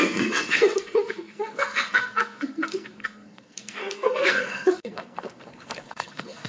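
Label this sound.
water splashing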